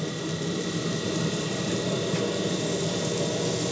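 Steady hum of a Cuisinart pellet grill's fan and firepot burning at high heat, about 400°F, with a faint click about two seconds in.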